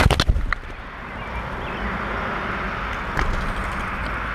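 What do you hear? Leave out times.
A red squirrel's feet scrabbling and knocking on the asphalt-shingled shed roof: a scatter of sharp knocks.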